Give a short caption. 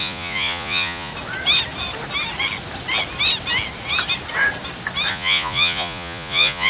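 A waterbird colony calling.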